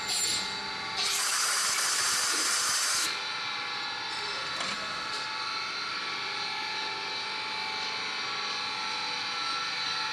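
Compressed-air blow gun cleaning out the freshly tapped spark-plug hole in the cylinder head: a short puff about half a second in, then a loud blast of air for about two seconds. A steady hum runs underneath throughout.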